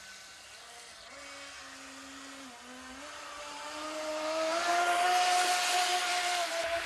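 Modified Tear-Into RC jet boat's 600-watt electric inrunner motor and jet drive whining, its pitch stepping up and down with the throttle, then climbing higher and louder from about halfway through as the throttle opens.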